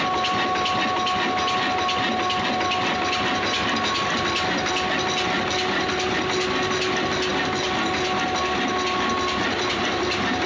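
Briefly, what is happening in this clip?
Old Ruston Hornsby-type stationary diesel engine running steadily.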